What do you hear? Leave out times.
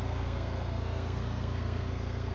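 A steady low rumble with a faint hum above it, unchanging in pitch and level, typical of an engine running at idle.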